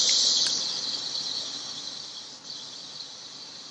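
High, steady insect chorus from the trees, heard through a video-call connection. It comes in suddenly and fades over the first couple of seconds to a lower, steady level.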